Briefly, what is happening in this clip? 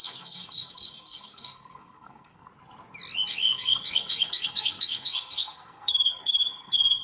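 A caged wambi mini songbird singing in a long series of phrases. Each phrase is a rapid run of high, clipped notes or a quick trill, with short pauses between them. A faint steady hum runs underneath.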